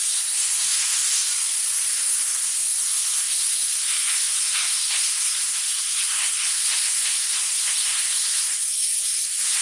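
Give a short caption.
Drywall hopper gun spraying popcorn ceiling texture: compressed air blowing through the gun gives a loud, steady hiss.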